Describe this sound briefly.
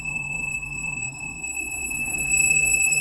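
Tibetan finger cymbals (tingsha) sounding one high, pure ringing tone.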